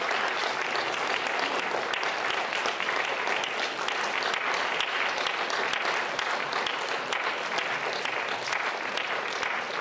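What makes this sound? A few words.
applause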